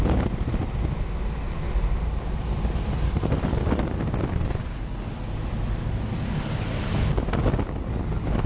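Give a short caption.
Engine and wind noise inside the cabin of a small skydiving jump plane as it climbs: a loud, steady drone.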